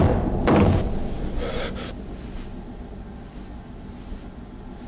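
Two loud, heavy thuds about three quarters of a second apart, each dying away in a low rumble.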